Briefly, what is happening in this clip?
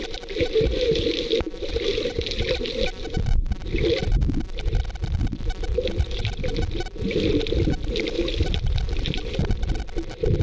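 Water noise from a camera held under water while snorkeling: a steady, muffled sloshing and gurgling.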